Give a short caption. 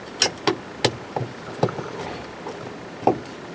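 Screwdriver working the small screws of a distributor as they are tightened down.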